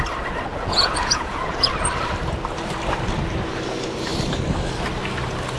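Spinning reel being cranked, winding line in against a fish pulling on a hard-bent rod, with wind on the microphone and a low steady hum underneath. The sound cuts off suddenly near the end.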